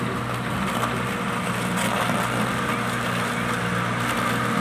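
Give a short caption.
A loader's engine running steadily in the background, its hum swelling a little now and then.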